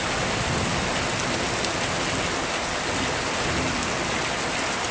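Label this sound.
thunderstorm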